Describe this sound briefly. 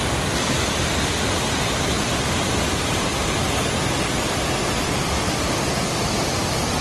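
Steady, unbroken rush of water pouring over falls and through a rocky stream.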